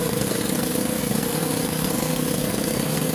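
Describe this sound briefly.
Small engine on an outrigger fishing boat running steadily at one even speed, with no change in pitch.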